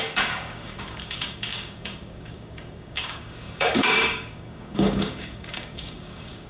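Light clicks and rustles of hands working with tweezers and a paper cutout on a wooden table. There is a louder rustle about three and a half seconds in and another about a second later.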